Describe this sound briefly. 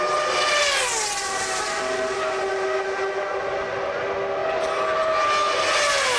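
CART Champ Car race cars with turbocharged V8 engines passing at speed one after another, each high engine note dropping in pitch as it goes by, over a steady engine drone.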